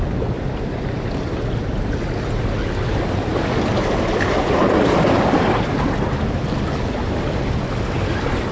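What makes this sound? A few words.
waves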